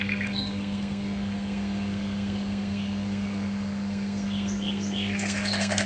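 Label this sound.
bird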